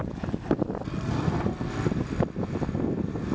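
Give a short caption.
Outboard motor of a pontoon boat running hard as the boat drives through thin river ice, with rough crackling and gusty rumble throughout.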